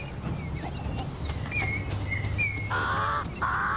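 Outdoor ambience with birds calling: thin whistled chirps that slide in pitch, over a steady low rumble. About three seconds in come two short, harsher, rasping calls.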